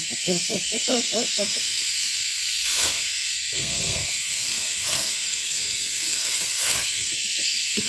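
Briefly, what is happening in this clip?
A steady high-pitched hiss, with faint voices and a few soft knocks now and then.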